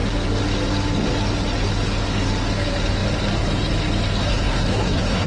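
Turtle tank's water filter running: a steady low hum with water trickling. A short low thump comes near the end.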